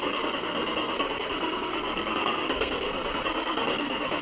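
Radio static from a ghost-hunting spirit box scanning through stations, played through a small external speaker: a steady, loud, choppy hiss.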